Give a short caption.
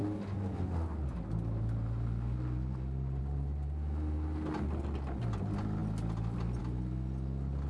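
Renault Clio II 1.6 16V four-cylinder engine heard from inside the cabin while driving.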